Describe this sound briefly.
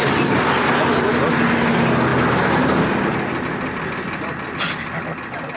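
Ikarus-260 city bus pulling up at a stop.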